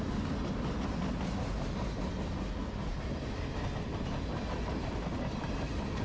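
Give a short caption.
Freight cars (covered hoppers and tank cars) rolling steadily past at close range: steel wheels running on the rails with a continuous loud rumble and clacking over the rail joints.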